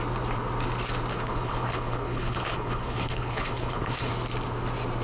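Paper dollar bills being handled and counted: soft rustles and light crisp flicks of the notes, over a steady low hum.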